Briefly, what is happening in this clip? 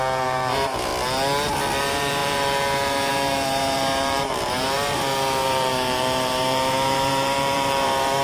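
Two-stroke chainsaw running at full throttle, ripping lengthwise through a mahogany log in a freehand milling cut. The engine note is steady, and its pitch sags briefly a few times as the chain is loaded in the cut.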